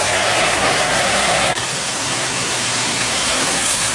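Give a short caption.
Heavy diesel trucks passing one after another on a wet road.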